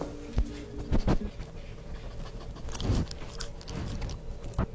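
A dog mouthing and chewing on a small handheld microphone held to its face, heard right at the mic. Two loud knocks of teeth on the mic come about a second in, followed by a longer bout of chewing around three to four seconds.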